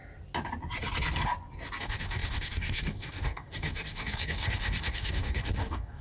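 Rapid back-and-forth scraping on the steel blade of an old chisel, with a short burst about half a second in and then a longer run of quick strokes that stops near the end, followed by a single click.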